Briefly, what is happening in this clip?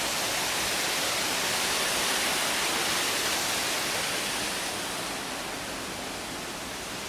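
Water rushing and pouring at a canal lock.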